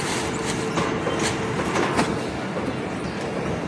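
Automated flatbread production line running: a steady machine noise with several sharp clacks from the slatted metal conveyor.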